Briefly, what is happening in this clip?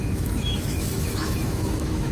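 Outdoor field ambience: a steady low rumble with faint, scattered bird chirps.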